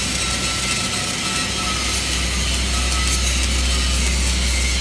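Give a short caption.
Stick (shielded metal arc) welding: the electrode's arc crackles and sizzles steadily as a bead is run along a steel corner joint. A low hum sits underneath and briefly drops out a few times.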